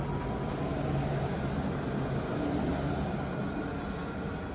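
Dubai Tram running along its track: a steady rolling rumble with a faint high whine over it.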